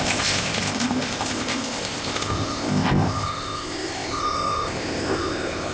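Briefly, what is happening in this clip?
Rear-loader garbage truck and loader tractor working a bulky-waste pile: a steady engine and hydraulic drone with sharp cracks and crunching of branches and debris.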